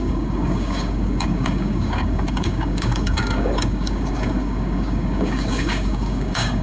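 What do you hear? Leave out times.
Small plastic clicks and handling noises as a DVD-RW disc is laid on a DVD writer's open tray.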